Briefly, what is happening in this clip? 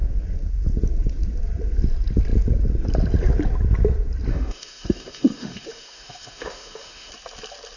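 Underwater sound picked up by a diver's camera.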